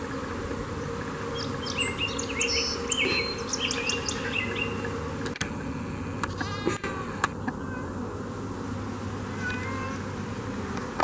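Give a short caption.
Honeybees buzzing steadily around their hive, with short bird chirps scattered over the hum.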